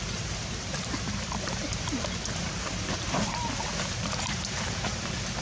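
Steady background hiss with scattered light ticks and a few short, faint squeaks from macaques.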